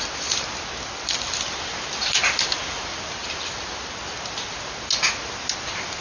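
A few faint, sharp clicks and taps over near silence: handling noise as a glass wine bottle is turned in the hands, the two loudest clicks coming about two seconds in and about five seconds in.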